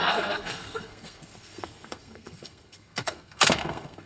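A brief murmur of studio-audience reaction at the start, then a few light knocks and a single heavy thud a little over three seconds in.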